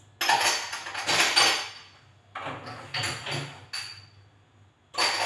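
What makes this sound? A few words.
dishes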